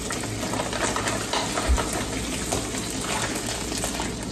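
Chili garlic sauce sizzling in a hot frying pan, with chicken broth poured in from a carton near the end. A few light clicks come over the sizzle.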